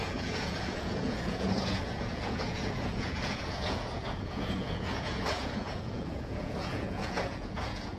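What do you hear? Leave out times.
Metre-gauge passenger train running along, its wheels clattering on the rails in a steady rumble with scattered clicks and knocks from the rail joints, heard from an open coach window.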